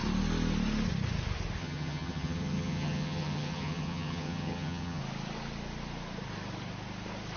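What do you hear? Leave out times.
A steady engine hum under the broad rush of floodwater flowing across a street.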